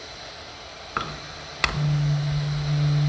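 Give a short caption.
Small rechargeable handheld fan running at its strong setting: a steady motor whir with rushing air.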